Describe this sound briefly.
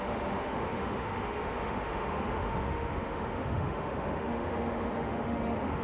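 Outdoor street ambience: steady traffic noise.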